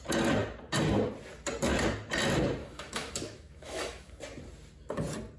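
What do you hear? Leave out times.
Hand tools shaping a wooden hatchet handle.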